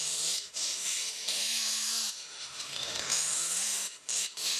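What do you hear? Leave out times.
Small two-stroke petrol engine of an HPI Baja large-scale RC buggy, revving up and down again and again as it is driven.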